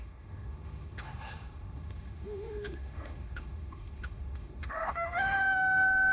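A rooster crowing once in the second half, its call rising and then ending in one long held note; before it only faint scattered ticks and short calls.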